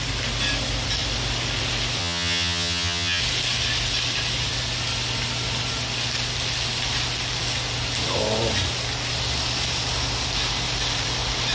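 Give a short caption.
Meat skewers sizzling steadily on a hot grill pan.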